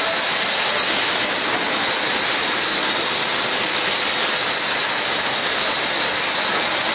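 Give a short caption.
Steady rushing noise of a billet continuous casting machine running, with a constant high whine over it.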